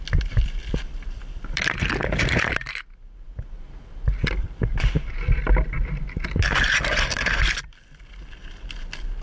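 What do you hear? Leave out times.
Dry cocos palm fronds and fruit stalks rustling, scraping and crackling close against the camera, with scattered knocks and clicks.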